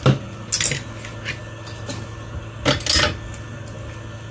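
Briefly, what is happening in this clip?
Small hand tools clicking and clattering against a workbench in a few separate short bursts, over a steady low hum.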